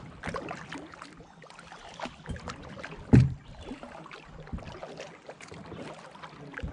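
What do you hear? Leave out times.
Kayak paddling: paddle blades dipping and splashing in calm water.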